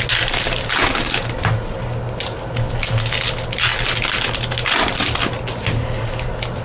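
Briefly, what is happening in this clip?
Paper trading-card pack wrappers crinkling as they are torn open and handled, with sharp clicks and crackles of cards being tapped into a stack.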